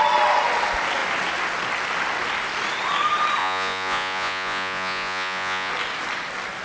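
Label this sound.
applause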